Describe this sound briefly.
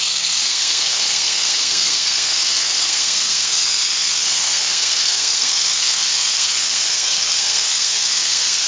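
Abrasive blasting nozzle spraying garnet grit from a compressor onto a soft brick wall.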